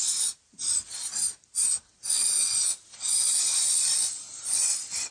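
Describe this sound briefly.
Aerosol spray-paint can hissing in a series of short bursts.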